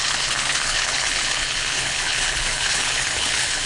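Sliced cabbage and onions sizzling in a hot nonstick skillet as the cabbage wilts down: a steady frying hiss with a few faint clicks.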